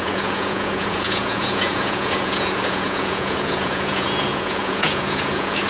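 Komatsu rigid-frame dump truck's diesel engine running steadily as the truck drives off, a constant hum with a steady tone. A sharp click about a second in and another about five seconds in.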